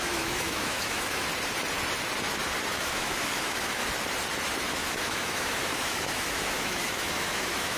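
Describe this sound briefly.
Heavy rain pouring steadily onto dense jungle foliage, an even hiss throughout.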